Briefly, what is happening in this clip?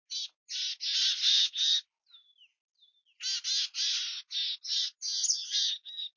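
Mountain chickadee calling.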